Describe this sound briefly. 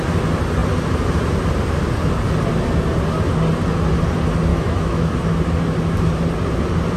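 Interior sound of a rubber-tyred Montreal Metro car running: a loud, steady rumble with a low, steady hum.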